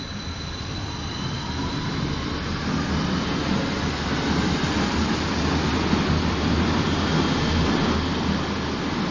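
Berlin U-Bahn HK-series train pulling out of the station and picking up speed, a rising electric whine from its drive over a rumble of wheels on rails. The rumble grows steadily louder as the cars run past.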